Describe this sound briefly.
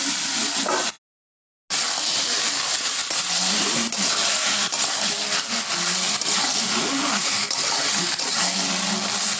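Chicken skin and spice paste sizzling in a metal kadai while a steel spatula stirs it, scraping and clicking against the pan.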